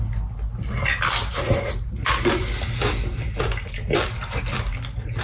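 Close-up eating sounds: a few short wet smacks and chewing as a mouthful of meat filling is bitten from a burrito and chewed, over a faint steady low hum.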